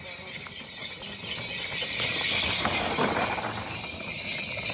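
A pair of racing water buffalo pulling a cart at speed, their neck bells jangling and clattering over pounding hooves. The sound grows louder as they approach and is loudest about halfway through.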